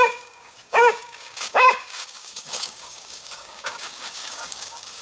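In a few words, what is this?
dog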